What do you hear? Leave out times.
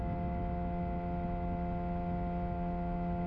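Boat outboard motor running steadily at a constant cruising speed, a smooth even drone with no change in pitch.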